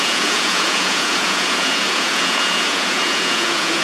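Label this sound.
ambient noise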